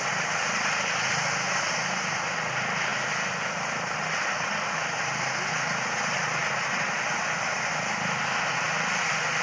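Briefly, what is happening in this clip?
Yellow ADAC rescue helicopter's turbine engines and rotor running on the ground before lift-off, a steady whine over rotor noise.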